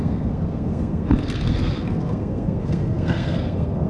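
Steady low rumble of wind buffeting the microphone, with a sharp click about a third of the way in and light rattling of fishing tackle being handled in an opened tackle box.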